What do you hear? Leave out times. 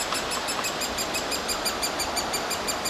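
Great spotted woodpecker nestlings begging inside the nest hole.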